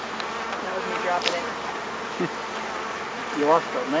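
Steady buzzing of many honey bees around an opened hive, with a comb frame covered in bees lifted out of it.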